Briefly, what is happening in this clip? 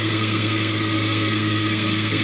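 Onboard sound of a motorcycle engine at steady cruising speed over a constant rush of wind and tyres.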